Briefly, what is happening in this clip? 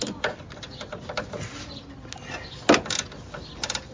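Hand socket ratchet clicking in short runs as a 13 mm nut is backed off.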